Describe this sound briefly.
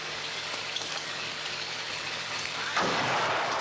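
A vehicle engine running steadily under a constant rush of noise.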